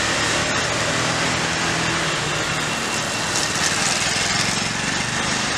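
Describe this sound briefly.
Loud street noise: a motor vehicle's engine running close by over a dense hiss of traffic.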